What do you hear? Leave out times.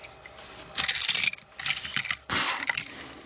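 Plastic TrackMaster Nia toy engines being handled.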